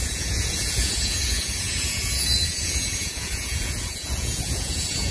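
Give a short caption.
A freight train's cars rolling past.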